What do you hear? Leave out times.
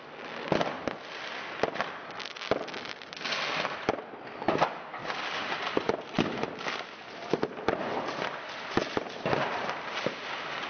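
Fireworks and firecrackers going off non-stop: frequent sharp bangs.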